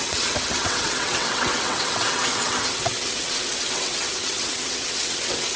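Scallops sizzling steadily as they sear in hot oil in a nonstick frying pan over high heat.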